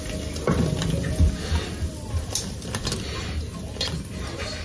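Fried langostinos being tipped out of a wok into a glass baking dish: a knock as the pan is handled a little under a second in, then scattered light clicks and patters of the shells sliding onto the glass.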